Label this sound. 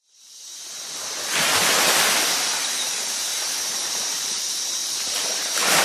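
ocean waves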